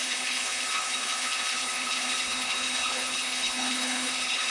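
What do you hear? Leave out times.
Spindle motor of a T8 Mini desktop CNC running steadily while its V-shaped engraving bit mills traces into a copper-clad PCB blank: a constant hum with a whine and hiss above it, swelling slightly now and then.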